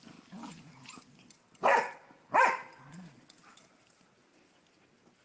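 Dogs at rough play: low growling, then two loud barks in quick succession about two seconds in, followed by a short growl.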